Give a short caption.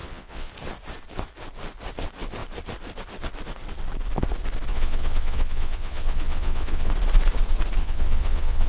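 Fast scratching and rubbing directly on an ASMR ear microphone, a dense run of rapid strokes with a deep rumble from the mic being handled.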